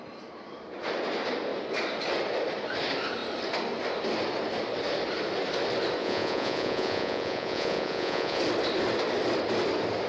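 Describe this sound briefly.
New York City subway train running alongside the platform: a loud, steady rumble of steel wheels on rails with rapid clacking over the rail joints.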